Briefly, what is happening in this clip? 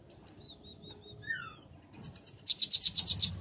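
Caged scaly-breasted munia singing: four loud bursts of rapid clicking notes.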